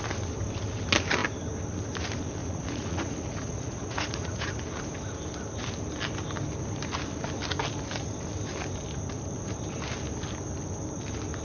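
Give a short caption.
Steady high-pitched chorus of insects, crickets among them, with scattered clicks and rustles from garden plants being handled and footsteps among them.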